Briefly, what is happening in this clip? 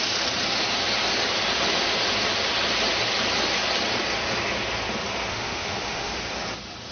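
Aster S2 live-steam model of the Pennsylvania Railroad steam-turbine locomotive running on garden track, a steady hiss of steam with no chuffing.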